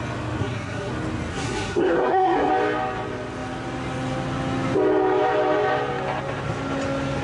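Metra commuter train sounding two horn blasts, each about a second long and about three seconds apart, as a chord of several tones, over the steady rumble of bilevel passenger cars rolling past.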